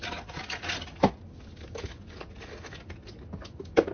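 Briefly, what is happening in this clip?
Cardboard box flaps opened and paper drink-mix stick packets handled and dropped into a plastic container: a dense run of light crinkles, taps and clicks.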